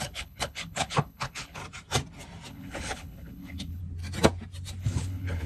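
Scissors snipping scrapbook paper, faint: a quick run of short snips, then slower ones, the loudest about four seconds in.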